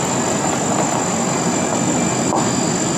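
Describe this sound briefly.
Steady high-pitched trilling of crickets over a faint low background rumble.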